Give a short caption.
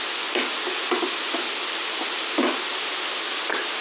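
Chicken pieces sizzling and bubbling in their juices in a frying pan, with about half a dozen sharp knocks of a utensil against the pan as they are stirred.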